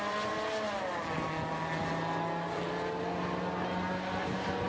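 Engines of a Smart car and a Ford Mustang drag racing at full throttle: the pitch rises, drops briefly about a second in at a gear change, then climbs slowly again.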